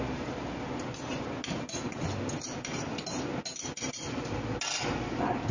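Kitchenware clinking and knocking: a bowl and spoon tapping and scraping against a large metal pot as gravy is spooned over layered rice, many quick clinks in a row.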